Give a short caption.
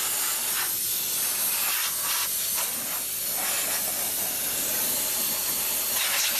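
Compressed-air blow gun hissing continuously, surging and easing as the nozzle is swept around, blowing rinse water off a car's engine bay to dry it after washing.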